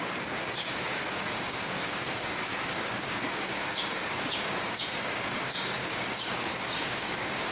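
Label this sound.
rain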